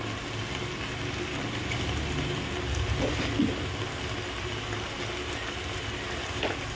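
Chicken korma with its thick masala sizzling gently in a kadhai as the chicken cooks, a faint steady hiss with a low hum under it. A faint tap comes about three and a half seconds in, and another near the end.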